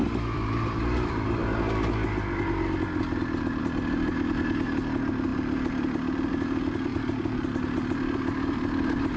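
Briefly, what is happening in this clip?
Honda CR250R two-stroke single-cylinder dirt bike engine under way, loud and revving up and down as the throttle is worked.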